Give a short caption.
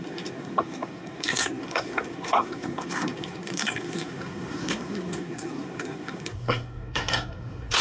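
Metal tools clinking and knocking as they are handled around a scooter engine.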